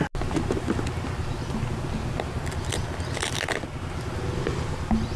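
Cooked king crab shell cracking as a leg is broken off by hand: scattered cracks, with a loud cluster of snaps about three and a half seconds in.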